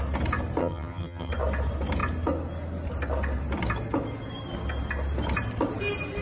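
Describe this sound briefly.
Automatic tea bagging machine running.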